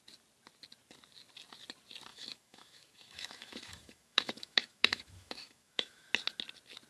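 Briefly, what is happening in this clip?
Metal knife stirring a wet flour-and-cocoa batter in a small plastic bowl.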